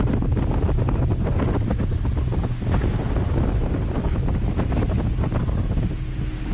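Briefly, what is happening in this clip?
A river water taxi's outboard engine running at cruising speed, heard from inside the boat's cabin, mixed with wind buffeting the microphone and water rushing past the hull.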